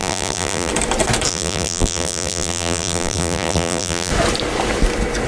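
Light, irregular clicking and tapping of a small screwdriver driving the battery screws in an open laptop. The clicks come thick and fast at first and thin out over the last couple of seconds.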